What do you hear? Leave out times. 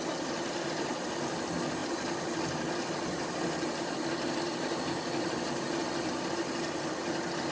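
Milling machine running steadily as a small end mill cuts the cast-iron combustion chambers of a Ford Kent cylinder head.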